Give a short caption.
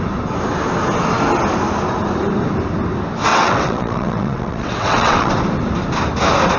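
Intermodal freight train's container flat wagons rolling past at speed: a steady rumble of wheels on rail, with five or six louder clatters at uneven intervals.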